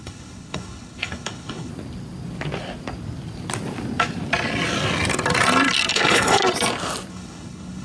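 Inline skate wheels rolling on a concrete driveway, getting louder as the skater comes up close, with scattered light clicks beforehand and a sharp clack at the loudest point, about five and a half seconds in.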